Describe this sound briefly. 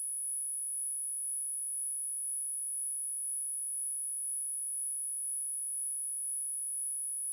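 A steady, high-pitched pure sine-wave test tone at about 10 kHz, held at one pitch and level without a break. It is a speaker test and cleaning tone.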